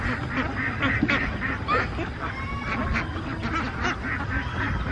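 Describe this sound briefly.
Waterfowl calling: a steady run of many short, quick calls.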